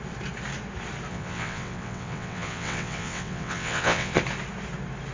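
Plastic bubble wrap being pulled and peeled off a cardboard box, crinkling and crackling, loudest in a couple of sharp crackles about four seconds in. A steady low hum lies underneath.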